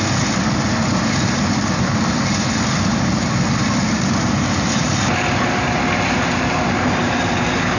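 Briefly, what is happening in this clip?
JCB 3DX backhoe loader's diesel engine running steadily under load while the backhoe arm digs and dumps topsoil.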